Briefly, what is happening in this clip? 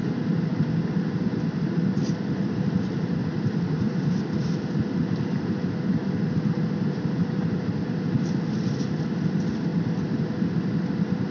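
Steady cabin noise of a Boeing 737 jet airliner in flight, heard from a window seat: an even rumble of engines and airflow with a constant faint hum.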